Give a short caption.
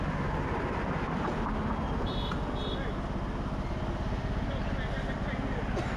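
A vehicle engine idling with a steady low rumble.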